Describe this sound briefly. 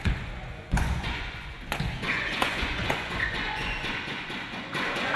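Badminton rally: a string of sharp racket strikes on the shuttlecock mixed with players' footsteps on the hard court floor, echoing in a sports hall.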